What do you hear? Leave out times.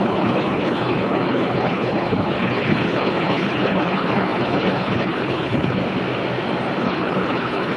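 Bombardier Dash 8 Q400 turboprop on final approach to land, its engines and propellers making a steady drone.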